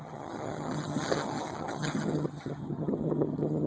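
Wind buffeting the microphone: a gusty, uneven rumble that grows louder about a second in.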